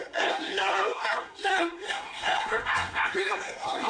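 Several young men's voices shouting and chanting excitedly over one another, loud and continuous, with held, sung-out notes.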